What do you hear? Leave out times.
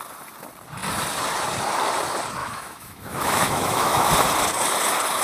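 Skis carving turns down a snow piste.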